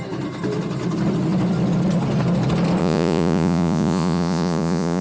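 Car engine running loud and close with a deep, steady rumble, growing louder about a second in and then holding.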